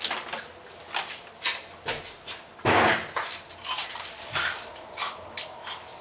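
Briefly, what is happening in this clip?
A door being handled: a run of light clicks and knocks.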